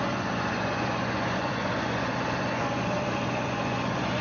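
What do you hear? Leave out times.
Farm tractor's diesel engine running steadily under load while pulling a disc harrow through the field.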